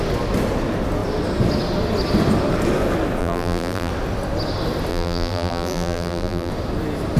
bangalor, karnataka, airport, custom hall
behind the passport
control - a second recording of the same sitation - from a different angle
inernational soundscapes - social ambiences and topopgraphic field recordings